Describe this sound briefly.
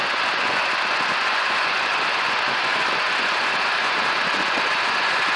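Biplane in flight: a loud, steady rush of slipstream wind mixed with engine noise, heard during a high-speed dive and pull-up.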